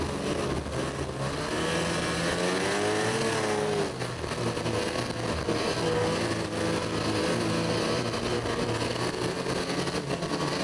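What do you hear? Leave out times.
Ski-Doo Summit snowmobile's two-stroke engine running under way, its pitch rising and falling again and again as the throttle is worked.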